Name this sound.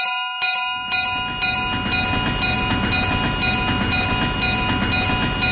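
level crossing bell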